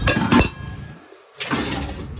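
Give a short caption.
Steel spatula chopping a rolled dosa on an iron griddle and steel plates clinking: several sharp metal knocks and clinks.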